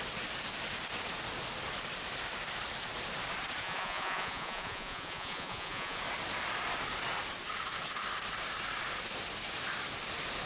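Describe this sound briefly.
Water spraying from a hose nozzle onto leaves and concrete.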